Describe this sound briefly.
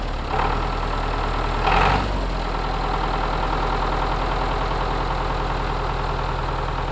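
The 1952 David Brown 900 tractor's four-cylinder engine is idling steadily.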